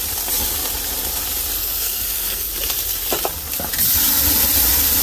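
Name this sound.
charcoal grill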